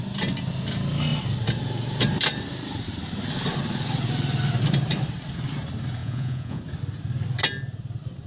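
A motor vehicle's engine running steadily as a low rumble, with a few sharp metallic clicks of parts and tools being handled.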